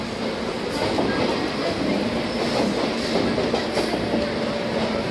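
Passenger train coach rolling alongside a station platform, heard from its open doorway: a steady rumble of wheels on the rails with clickety-clack and a low steady hum.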